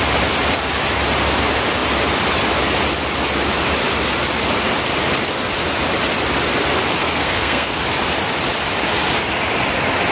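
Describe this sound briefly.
Heavy rain pouring steadily onto bare earth, puddles and leaves: a dense, even hiss.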